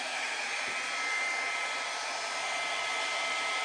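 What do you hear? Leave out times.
Handheld blow dryer on its low setting, switched on and running steadily, with a faint whine over the rush of air, as it blows wet acrylic pour paint across a canvas.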